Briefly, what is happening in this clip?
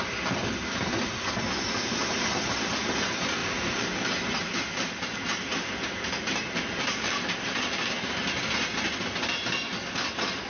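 Moving EN57 electric multiple unit heard from on board: wheels clattering over rail joints and points in quick irregular runs, over a steady rolling noise.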